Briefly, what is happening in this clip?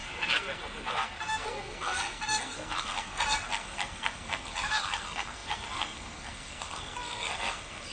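A flock of flamingos calling.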